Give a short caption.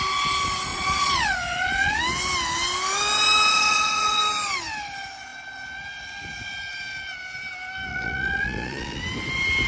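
Pro Boat Aerotrooper brushless RC airboat on a 4S LiPo running on the water: its electric motor and air propeller whine loudly.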